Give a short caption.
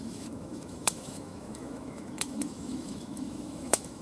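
Willow bark being pulled apart into fibres by hand close to the microphone: soft rustling, with scattered sharp clicks throughout.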